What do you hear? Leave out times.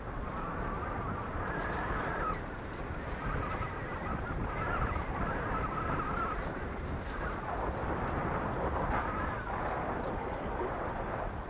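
Wind rumbling on the microphone of a camera carried on a moving bicycle, with street traffic in the background.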